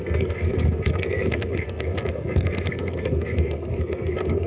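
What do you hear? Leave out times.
Mountain bike ridden over a rough, wet forest trail: a continuous rattle and many short knocks from the bike and camera mount over bumps, over tyre noise and a low rumble.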